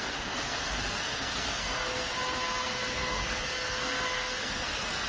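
Floodwater rushing down a street, a loud steady roar of moving water. From a little after one and a half seconds in, a steady pitched tone like a horn is held for about two and a half seconds over it.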